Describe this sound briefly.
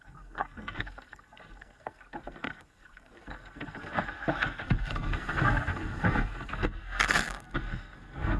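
Water splashing against a kayak paddled out through breaking surf, with paddle strokes and spray hitting the bow.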